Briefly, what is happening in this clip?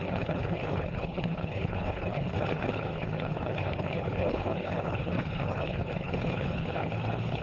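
Racing hydroplane's engine running steadily at speed, heard from on board, with the rush of water spray off the hull.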